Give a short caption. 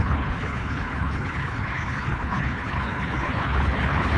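Street traffic noise.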